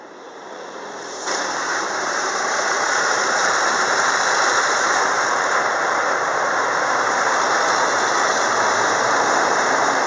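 Car-wash water jets spraying the car, heard from inside the cabin as a steady rush of water on the glass and body. It builds over the first second or so, jumps sharply louder about one and a half seconds in, and then holds.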